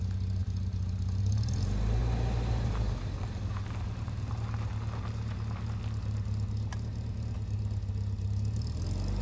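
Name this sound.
car engine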